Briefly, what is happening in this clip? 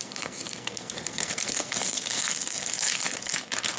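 Foil toy blind bag crinkling and tearing as it is pulled open and handled.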